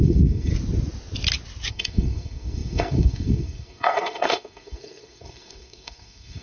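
Metal clicks and clinks from tools and parts being handled while a rusted submersible pump is worked on, with two sharp knocks about four seconds in, then quiet.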